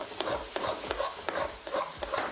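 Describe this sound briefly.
A spatula stirring and scraping thick papaya halwa around a metal kadhai in quick, repeated strokes, with the ghee sizzling underneath. The halwa is cooked down and no longer sticks to the pan, because the ghee has fully blended in.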